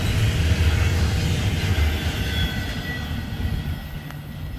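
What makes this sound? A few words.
freight train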